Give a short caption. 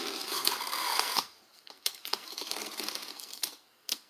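A blade drawn along the packing-tape seam of a cardboard box, slitting the tape.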